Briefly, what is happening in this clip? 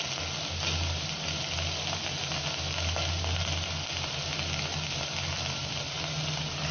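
Vegetables sizzling in hot oil in a stainless steel pot, stirred with a spoon that scrapes against the pot.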